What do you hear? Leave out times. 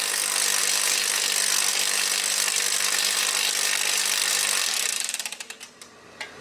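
Mechammer MarkII electric planishing hammer speeding up with a rising whine.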